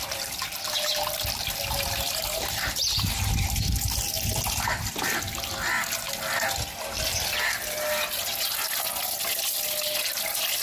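Water trickling from a hose pipe over raw green mangoes in a clay dish and splashing onto the ground while they are washed by hand, with a few dull bumps about three seconds in.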